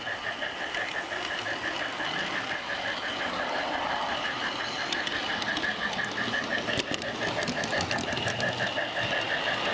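Large-scale garden railway train running along the track, its drive giving an even, pulsing whine about five times a second, with a short run of sharp clicks from the wheels about six and a half seconds in.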